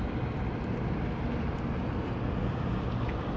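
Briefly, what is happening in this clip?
Steady low wind rumble on the action camera's microphone.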